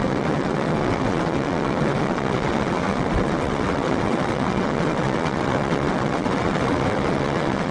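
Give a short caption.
Steady rush of river rapids, white water pouring over rock, heard close to the camera, with wind buffeting the microphone.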